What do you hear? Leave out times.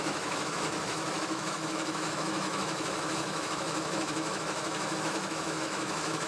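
Bobcat M611 transmission turned by an electric motor, its belt pulleys and drive chain spinning with a steady running sound and a constant hum.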